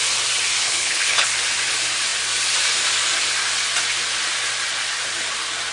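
Hot skillet sizzling steadily as marinated chicken gizzards and tomato are spooned into it from a bowl, with a couple of faint clicks, one about one and a half seconds in and one about four seconds in.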